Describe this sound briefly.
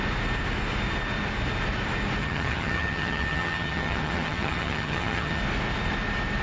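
Constant loud machinery drone of running engines, with a thin steady high whine over it.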